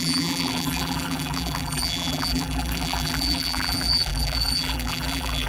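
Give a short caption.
Ute engine running at a low, steady pace as it tows a loaded car trailer over gravel.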